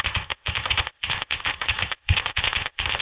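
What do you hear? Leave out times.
Typing on a computer keyboard: quick runs of key clicks in bursts, broken by short pauses.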